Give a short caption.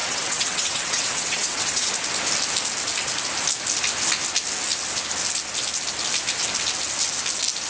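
Heavy rain falling steadily on leafy foliage: a dense, even hiss made of countless fine drop patters.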